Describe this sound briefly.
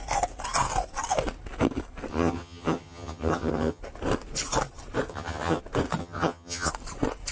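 Carbonated ice being bitten and chewed: a dense, irregular run of crisp crunches that keeps up throughout.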